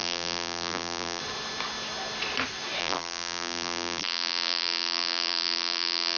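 Two sharp knocks about half a second apart. Then, about three and a half seconds in, a Maxwell electric hand blender with a whisk attachment switches on, whines briefly as it spins up, and runs steadily, whisking eggs and milk in a plastic bowl.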